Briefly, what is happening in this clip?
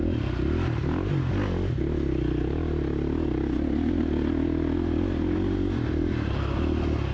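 KTM dirt bike engine running under load while being ridden, its pitch mostly steady with brief rises and dips as the throttle is worked.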